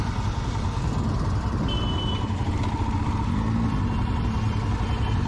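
Motorcycle engine running steadily.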